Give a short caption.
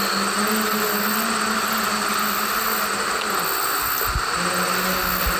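Insects buzzing and chirping: a steady high trill that comes and goes, over a regular high pulsing chirp.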